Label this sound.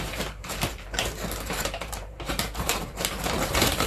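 paper bag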